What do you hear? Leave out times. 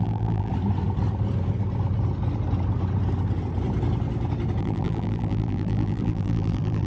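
Loud performance-car engines idling and revving as cars roll slowly past.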